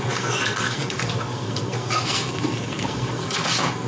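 Light clicking and crackling of a boiled balut egg's shell being cracked and picked off by fingers, with a couple of sharper clicks about three and a half seconds in.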